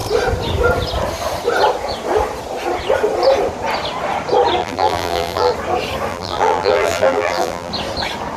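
Dog barks and yips, many short calls in quick, irregular succession.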